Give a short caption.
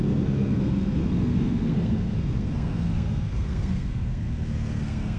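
Twin-cylinder sport motorcycle under way, heard from a camera mounted on the bike: a steady low engine and wind rumble.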